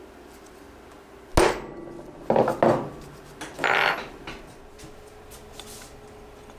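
Ball-peen hammer striking a steel punch on a quarter-inch steel plate to mark a hole centre for drilling. One hard ringing blow comes about a second in, then two lighter taps a second later, and a short metal clatter about three and a half seconds in as the tools are set down.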